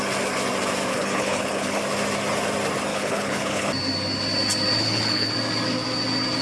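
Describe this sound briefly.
A self-propelled John Deere forage harvester chopping maize, with tractors pulling tipping trailers alongside: a steady drone of large diesel engines and the chopper.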